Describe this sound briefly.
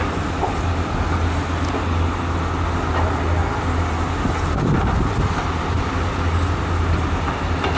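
Diesel engines of working hydraulic excavators, a steady low drone.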